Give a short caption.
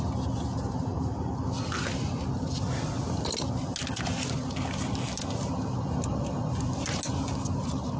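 Scattered sharp clicks and clinks of hand work in a car's engine bay: plastic wiring connectors being unplugged beside the starter and a metal wrench being handled.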